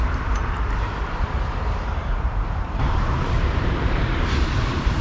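Steady low rumbling outdoor background noise, with a few faint ticks in the first second.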